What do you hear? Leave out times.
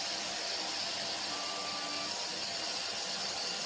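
Emco PC50 CNC lathe running an automatic turning pass on a brass rod: a steady motor whine and hiss from the machine.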